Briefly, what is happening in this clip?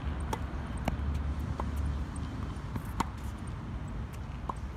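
Tennis rally on a hard court.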